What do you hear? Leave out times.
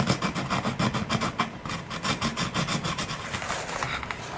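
Small needle file rasping in quick back-and-forth strokes on a carbon-fibre fuselage, scuffing off mold release wax before gluing.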